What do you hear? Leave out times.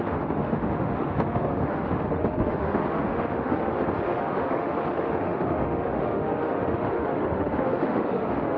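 Wind buffeting the microphone: a steady, loud rushing noise with no clear engine note or distinct splashes.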